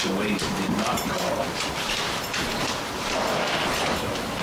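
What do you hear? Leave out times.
Standard poodles' claws clicking irregularly on a hardwood floor as the dogs move around each other, over a steady low hum.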